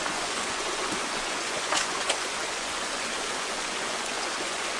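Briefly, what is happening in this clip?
Mountain creek running over rocks and small cascades: a steady rush of water.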